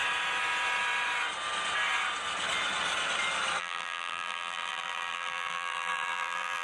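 A model diesel locomotive's sound-decoder horn blows a long blast, a short blast, then a long blast of several seconds, over the running noise of the train on the track.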